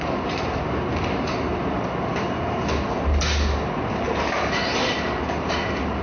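Bare feet stepping on a tiled floor close by: a soft thump about halfway through, then a couple of lighter knocks, over a steady low hiss with scattered faint clicks.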